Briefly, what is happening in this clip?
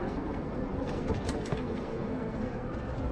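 A ridden vehicle on the move.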